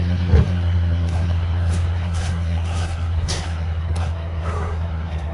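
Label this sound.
car engine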